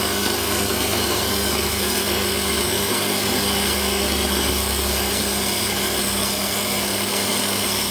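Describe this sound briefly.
Espresso machine pump running with a steady electric buzz.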